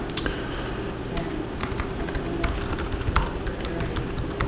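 Typing on a computer keyboard: a run of soft, irregularly spaced keystroke clicks.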